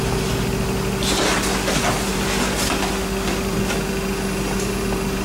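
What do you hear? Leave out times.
Paper being handled: a few brief rustles and taps as comic pages and sheets of artwork are moved, over a steady low hum.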